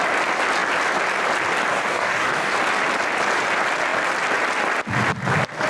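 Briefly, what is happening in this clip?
A congregation applauding steadily, a standing ovation.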